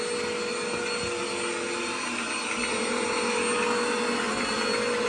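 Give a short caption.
Upright vacuum cleaner running on a rug: a steady motor whine whose pitch shifts slightly as it is worked back and forth.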